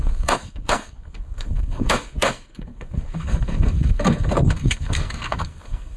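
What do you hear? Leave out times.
Handgun fired in quick pairs of sharp cracks.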